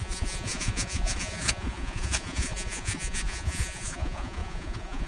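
Grey cloth rubbing over a Zippo lighter's metal case in quick strokes, a rapid run of short swishes that stops about four seconds in.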